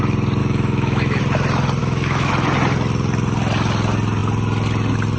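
Small engine-driven water pump running steadily at constant speed, draining the pond. About one and a half to three seconds in, rustling and splashing of hands digging in the wet mud and grass of the bank.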